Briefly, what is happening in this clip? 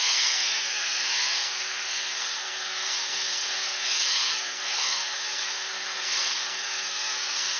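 HappyModel Moblite7 tiny whoop's brushless motors and ducted props buzzing in flight, the whine rising and falling with sharp throttle changes. Under it runs a faint steady hum.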